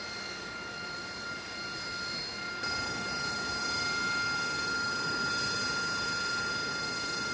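AV-8B Harrier II's turbofan running at ground idle: a steady high whine over a rushing hiss, a little louder from about two and a half seconds in.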